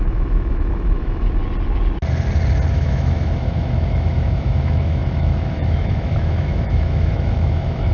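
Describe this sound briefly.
Steady wind rumble on a kayak-mounted camera's microphone, heavy in the lows, with no distinct events.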